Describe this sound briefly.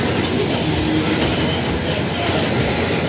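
Steady mechanical rumble and clatter of a kiddie ride turning, its platform of small toy motorbikes and cars spinning.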